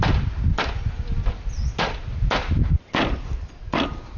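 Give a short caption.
Machete chopping a pile of fresh green herbs in a woven bamboo tray.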